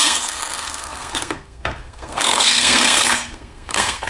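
Cordless power tool spinning the lower AC compressor mounting bolts loose in two short runs, one stopping just after the start and one about halfway through, with a few metallic clicks between.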